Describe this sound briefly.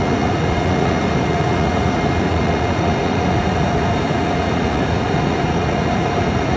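Hot air rework station blowing steadily on a processor chip to melt its solder pins onto the board: an even rush of air with a faint steady whine running through it.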